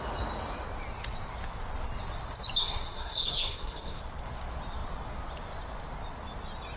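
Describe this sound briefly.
Open-air ambience in an overgrown garden.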